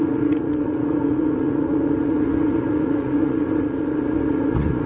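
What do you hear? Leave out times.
Hitachi Seiki Hitec-Turn 20S II CNC lathe running its spindle, a steady motor hum and whine.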